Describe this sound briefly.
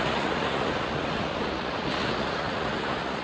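Rushing river whitewater heard from a packraft riding a wave train on a river running at about 1600 cfs, with wind buffeting the microphone.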